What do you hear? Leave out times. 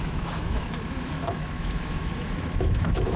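Wind buffeting the microphone in a steady low rumble, with a few light taps and knocks as a snapper is handled and measured on a plastic cooler lid.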